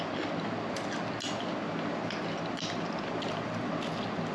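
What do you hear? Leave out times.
Close-up eating sounds: biting and chewing into chicken wings.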